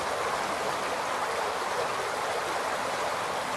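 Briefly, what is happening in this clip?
Shallow creek babbling steadily over stones and rocks.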